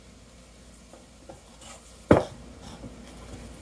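Handling noise from a leather guitar strap being lifted and moved over an open guitar case: a few faint rubs and light ticks, and one short sharp knock a little past two seconds in.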